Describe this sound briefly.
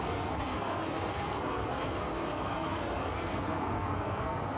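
MTR M-Train electric multiple unit running, heard from inside the car: a steady rumble of wheels on rail with hiss on top.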